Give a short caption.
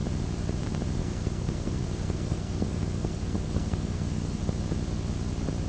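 Steady static noise from a blank Scotch Hi-Fi T-120 VHS tape playing back: a dense low rumble with a fainter hiss above it.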